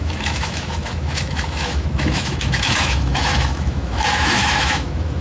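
Red plastic deco mesh rustling and crinkling in several bursts as it is handled and pulled on a wreath form, then quieter near the end.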